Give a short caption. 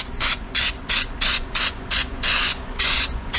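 Aerosol can of CRC gasket remover hissing as it is sprayed onto an aluminum cylinder head.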